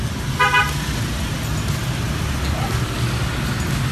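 Steady rumble of road traffic, with a single short vehicle horn toot a little over half a second in.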